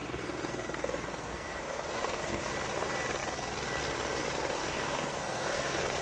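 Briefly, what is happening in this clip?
Police helicopter flying past and coming in to land.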